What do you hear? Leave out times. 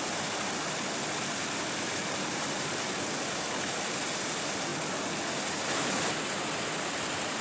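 Steady rushing of flowing water.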